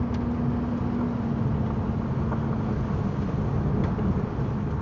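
2008 Chevy Colorado pickup driving on a dirt road: steady engine and tyre rumble, with a low hum that fades out about three seconds in.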